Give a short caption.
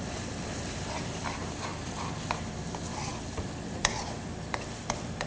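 A spatula stirring shredded tilapia through hot caramel in a nonstick pan: the caramel sizzles steadily.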